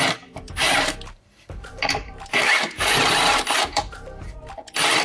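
Cordless drill/driver running in several short bursts, backing the screws out of a screen door latch.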